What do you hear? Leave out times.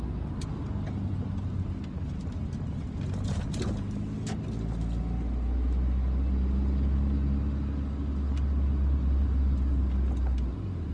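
1991 Honda Prelude Si's four-cylinder engine and road noise, heard from inside the cabin while driving.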